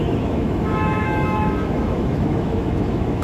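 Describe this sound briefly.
New York City subway train pulling away from an elevated station, with a steady rumble of wheels on the rails. Three flat horn tones sound over it.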